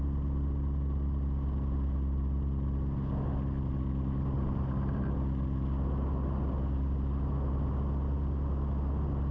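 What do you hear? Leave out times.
Light aircraft's piston engine running steadily.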